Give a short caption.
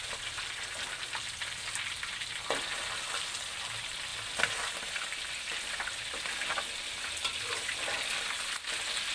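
Whole catfish deep-frying in a wok of hot oil: a steady sizzle, with a few sharp clicks here and there as a metal spatula moves the fish against the wok.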